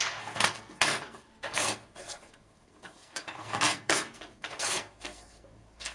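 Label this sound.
paper tearing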